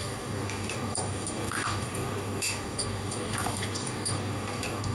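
A metal spoon scraping and clinking in a glass bowl while ghee is spooned into a pan, heard as a few faint, scattered clicks over a low steady hum.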